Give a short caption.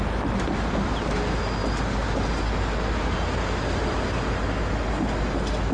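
Steady low rumble of outdoor background noise.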